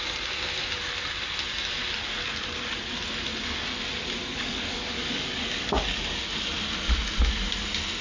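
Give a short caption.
N gauge model train running along layout track: a steady hissing rumble of wheels and motor.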